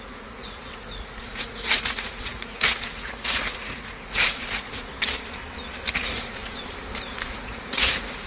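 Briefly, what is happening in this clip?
Honey bees buzzing around hive entrances on their early-spring cleansing flights. Irregular crunching steps on dry leaves and grass sound over the buzz.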